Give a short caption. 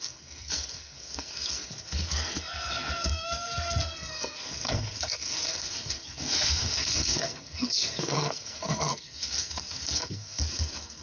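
Checkered Giant rabbits mating on straw in a wooden hutch: scuffling and rustling in the straw, with loud bursts of handling noise against the phone's microphone.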